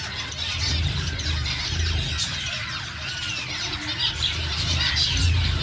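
A colony of caged finches chattering: many overlapping short, high calls, with a few clear arching whistles.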